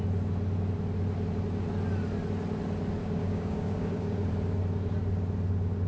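The John J. Harvey fireboat's diesel engines running steadily under way, a deep, even drone, with the churn of the wake along the hull.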